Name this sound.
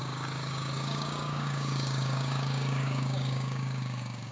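motorcycle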